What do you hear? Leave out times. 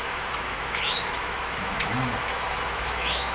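A small bird chirping faintly.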